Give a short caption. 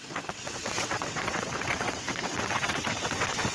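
Wind and road noise on the microphone of a moving motorbike: a dense, crackling hiss with no clear engine note.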